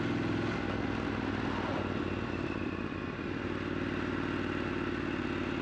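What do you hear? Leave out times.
Triumph Scrambler 1200 XC's parallel-twin engine under way, pulling in repeated climbs in pitch that drop back sharply at each gear change, with steadier cruising stretches between.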